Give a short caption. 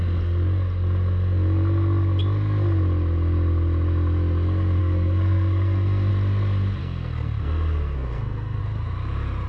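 Honda Livo's single-cylinder motorcycle engine running under load as the bike climbs a rough hill road.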